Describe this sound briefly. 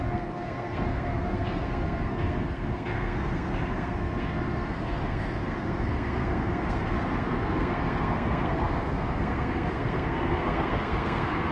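EMD G-16 diesel shunting locomotive with a two-stroke V16 engine, running as it slowly pushes a line of tank wagons away along the track, with wheels rumbling on the rails. The sound fades gradually as the train moves off.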